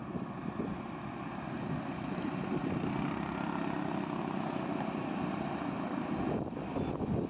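Diesel engine of a heavily loaded multi-axle goods truck pulling through a bend, growing gradually louder as it approaches. Its steady note changes a little before the end.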